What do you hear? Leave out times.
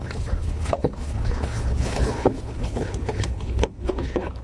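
Irregular metallic clicks and knocks of hand tools loosening the bolts that hold the EGR delta pressure sensor on a DD13 diesel engine, over a steady low rumble.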